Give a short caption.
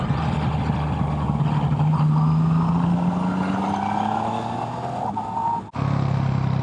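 Motorcycle engine running under way over wind rush.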